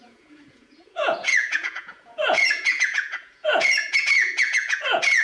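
Grey francolin calling loudly: four phrases in quick succession, each a falling note followed by a rapid run of ringing notes, starting about a second in.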